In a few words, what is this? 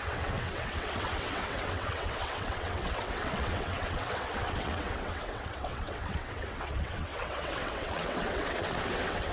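sea waves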